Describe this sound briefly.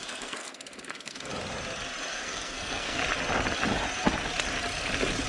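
Mountain bike, a Calibre Sentry, riding a rough dirt trail at speed: tyres rumbling over the ground and the bike rattling, with many sharp knocks.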